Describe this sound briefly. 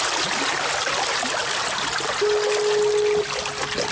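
Seawater trickling and lapping among shoreline rocks.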